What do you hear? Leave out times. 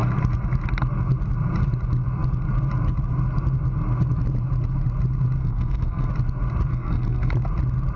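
Steady wind rush and road rumble on a bike-mounted GoPro, from a road bike riding at about 24 mph.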